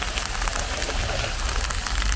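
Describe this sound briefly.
White Swiss Shepherd dog gnawing a wooden stick: irregular crackling and clicking of the wood under its teeth.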